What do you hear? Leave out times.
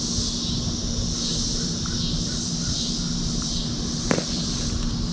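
A chorus of insects buzzing steadily in a high band, swelling and ebbing in slow waves.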